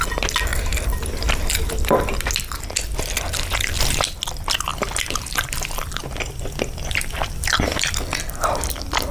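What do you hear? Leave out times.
Close-miked eating: a person biting and chewing food, with crunching and many small wet mouth clicks.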